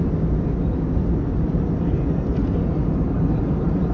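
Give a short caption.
Steady cabin noise of a jet airliner in cruise flight: a deep, even rumble that holds unchanged throughout.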